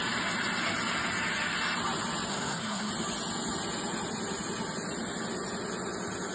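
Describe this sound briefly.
Wirex CZP-2 twin band-saw cant mill running: its electric motors and band blades make a steady, continuous mechanical noise.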